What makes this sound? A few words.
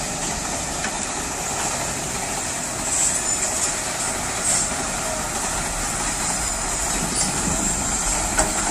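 diesel engine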